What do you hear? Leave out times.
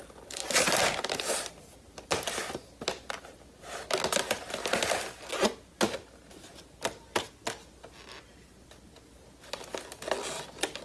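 Rigid plastic blister packaging of tool sets being handled: irregular crinkling and clicking of the plastic as the packs are gripped and turned.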